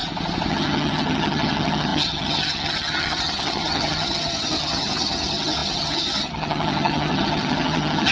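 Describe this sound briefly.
Homemade table circular saw ripping old mahogany lengthwise, the blade running continuously under load.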